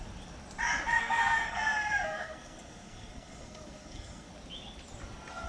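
A rooster crowing once, a call of nearly two seconds starting about a second in that drops in pitch at the end. A shorter, fainter call follows near the end, over short high chirps repeating about once a second.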